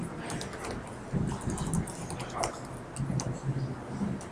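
Computer keyboard typing: a run of light, irregular keystroke clicks as a word is typed.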